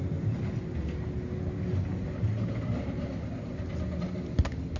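Steady low outdoor rumble, with one sharp thump about four and a half seconds in as a child's foot strikes a football.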